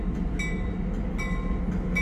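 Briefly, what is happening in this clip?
Freight train rolling past with a steady rumble.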